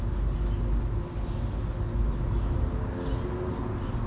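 Steady low outdoor background rumble with a faint steady hum, and faint short high chirps of small birds every second or so.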